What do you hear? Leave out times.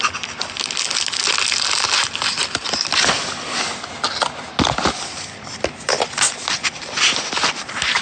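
Thin clear plastic wrapping crinkling and rustling in irregular bursts, with a few sharp clicks in between.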